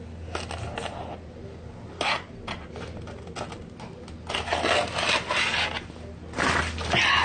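Table knife scraping and cutting through kinetic sand in a tray, in several short scratchy bouts, the loudest near the end.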